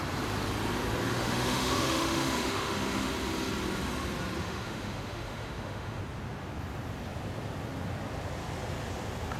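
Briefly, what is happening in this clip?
2015 Honda CB400 Super Four's inline-four engine running at idle through a Moriwaki titanium slip-on exhaust, the sound swelling and fading in level several times. Road traffic can be heard alongside it.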